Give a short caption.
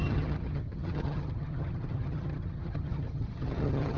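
Loud wind buffeting the microphone of an action camera held out on a moving motorcycle: a constant low rumble that drowns out the engine.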